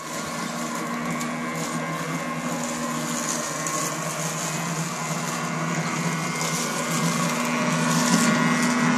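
Robomow RM510 robotic lawnmower running, a steady electric motor whir with a constant hum that grows louder near the end as the mower comes close.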